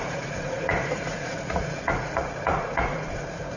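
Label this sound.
frying onion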